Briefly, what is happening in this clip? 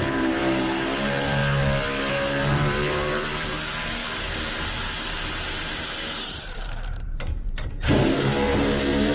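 Milwaukee cordless electric ratchet running in three long stretches with short pauses between, spinning out 8 mm bolts.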